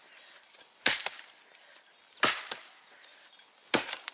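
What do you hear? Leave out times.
Heavy forged felling axe (the 1850 g Марал 2 on a 75 cm handle) chopping into a standing tree trunk.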